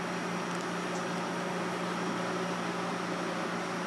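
Steady hum and hiss of running kitchen equipment, with a couple of faint light clicks about a second in.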